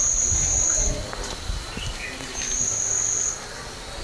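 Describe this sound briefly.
An insect calling in regular pulses.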